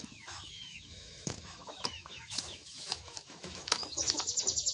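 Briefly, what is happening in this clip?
Flour being measured and sifted by hand: a metal cup and a wire sieve clink and tap against a plastic bowl, with two short runs of fast, even rattling that are the loudest sounds. Chickens cluck in the background.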